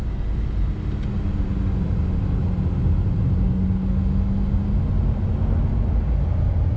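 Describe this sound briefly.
Porsche Taycan electric car heard from inside the cabin at speed. Steady low road and tyre rumble runs under an electric whine that climbs in pitch each time the car accelerates, several times over.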